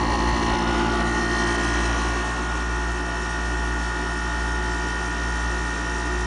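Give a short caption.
RCA window air conditioner's compressor running on its own, without the fan: a steady hum.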